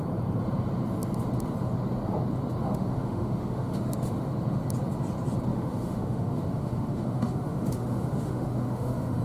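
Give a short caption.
Tohoku Shinkansen train running steadily, heard inside the passenger cabin: an even, unbroken low rumble of wheels and running gear.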